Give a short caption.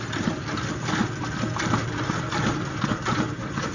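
Small engine running steadily, driving a pestle-and-bowl grinder that is grinding almonds and poppy seeds into paste, with frequent irregular knocks and clatter from the grinding.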